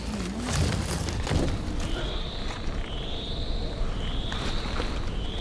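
A single sharp knock about one and a half seconds in, then a high call repeated about once a second from a wild creature, each note slightly arched and a little over half a second long.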